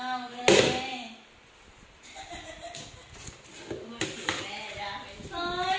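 A large plastic bin tipping over and hitting a tiled floor with one loud thump about half a second in, and a smaller knock a few seconds later. A person's voice goes on under it.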